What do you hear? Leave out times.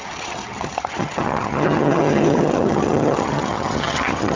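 Dog sled running along a snowy trail.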